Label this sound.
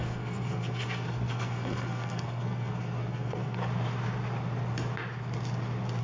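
paper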